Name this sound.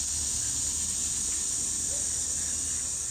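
insects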